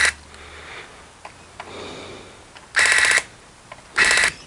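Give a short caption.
Electric screwdriver running in five short bursts, each a fast buzzing whir.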